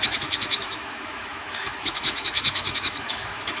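A coin scraping the coating off a paper scratch-off lottery ticket in quick, rapid back-and-forth strokes, easing briefly about a second in before picking up again.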